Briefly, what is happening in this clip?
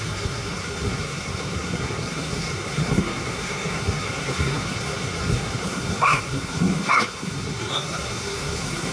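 Wind buffeting the microphone: a steady low rumble with irregular gusty bumps.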